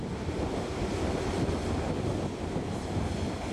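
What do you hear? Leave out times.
Jet engines of a Virgin Atlantic widebody twin-jet airliner running as it taxis and turns on the runway.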